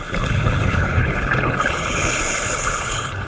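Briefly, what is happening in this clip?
Underwater hiss with a scuba diver's exhaled regulator bubbles, heard through the camera housing.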